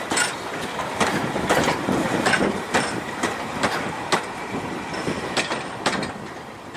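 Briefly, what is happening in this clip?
Narrow-gauge freight wagons rolling slowly past, wheels clacking and rattling over the rails in a dense, irregular run of clicks and knocks.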